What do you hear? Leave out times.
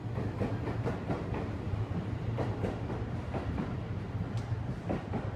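Seibu 6000 series electric train at the platform: a steady low hum, with irregular clicks and knocks over it.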